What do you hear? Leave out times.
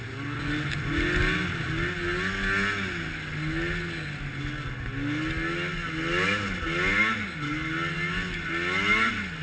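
Arctic Cat snowmobile engine running at a fairly steady pitch.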